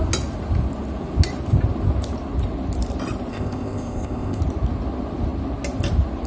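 Metal spoon clinking and scraping against a plate as fried rice is scooped up, a few scattered clinks, with quiet chewing in between.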